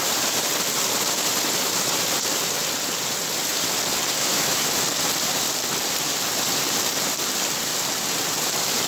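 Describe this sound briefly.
Heavy downpour: a steady, dense hiss of rain on the ground and cars, with rainwater pouring off a roof edge and splashing onto a car's roof and body.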